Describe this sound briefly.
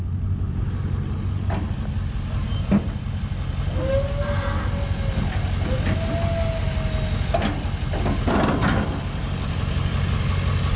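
Ford F250 Super Duty pickup's engine idling steadily.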